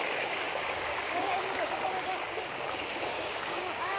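Shallow seawater washing and lapping at the shoreline, a steady wash of water noise, with faint distant voices and a short call near the end.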